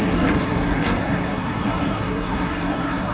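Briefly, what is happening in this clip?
Heavy diesel trucks and cars on a highway.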